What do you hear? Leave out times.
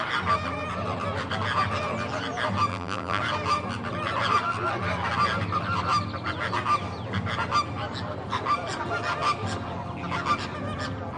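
A flock of American flamingos calling with many short, overlapping goose-like honks.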